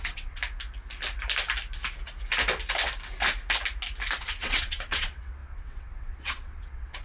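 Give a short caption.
Crinkling and rustling of a foil card pack handled and opened in gloved hands.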